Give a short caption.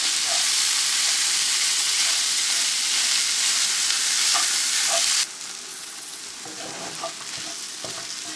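Canned corned beef sizzling in hot oil with fried onion in a cast-iron skillet, while a wooden spatula breaks it up and stirs, with light scrapes and taps against the pan.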